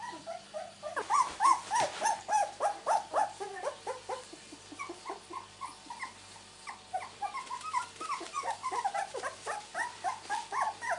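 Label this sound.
puppy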